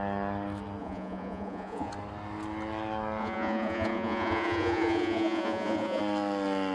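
Giant-scale radio-control Yak 55SP aerobatic plane with a BME 110 cc gas engine flying overhead, the engine and propeller note rising in pitch about one and a half to two and a half seconds in, holding high, then easing down near the end.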